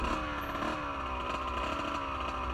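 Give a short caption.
Off-road vehicle engine running under load, its pitch rising and falling again and again with the throttle.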